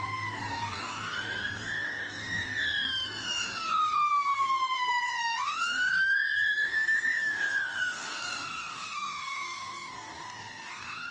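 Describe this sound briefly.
Dutch ambulance siren in a slow wail.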